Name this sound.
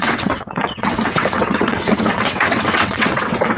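goat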